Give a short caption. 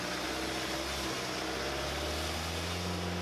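Jeep TJ's engine pulling at low revs while the Jeep crawls up a rock-and-dirt climb in the Atlas transfer case's 5.44:1 super-low range, the revs rising and dipping slightly with the throttle.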